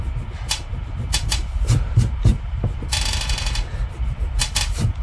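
Scattered light taps and knocks of a hand and eraser against the paper and wooden drawing table while charcoal shading is lifted with the eraser. There is a short buzzing rasp a little past two and a half seconds in.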